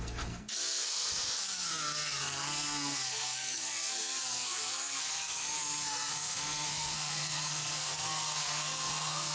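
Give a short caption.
Power tool cutting a stainless steel sheet: a steady, loud whine with a high hiss.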